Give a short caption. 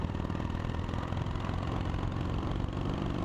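Harley-Davidson Sportster's V-twin engine running while riding, with wind noise over the microphone.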